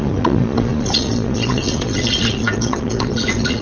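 Isopropyl alcohol trickling faintly from a plastic bottle into a glass bong, with a few small clicks near the start.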